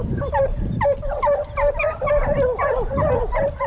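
A pack of hunting hounds giving tongue as they run: many short, overlapping yelping barks, several a second, with no break.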